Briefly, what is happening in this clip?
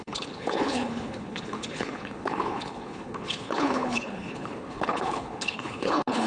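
Tennis rally on a hard court.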